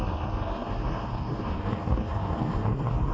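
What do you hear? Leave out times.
Wind buffeting the microphone: a loud, steady, rough rumble with no clear tone.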